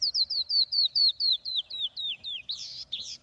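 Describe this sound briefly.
Canyon wren singing.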